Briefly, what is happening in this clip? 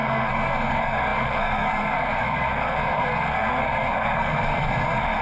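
Four-wheel-drive vehicle driving along a soft sand track, heard from its bonnet: steady engine and tyre noise, with a few brief jolts from bumps in the track.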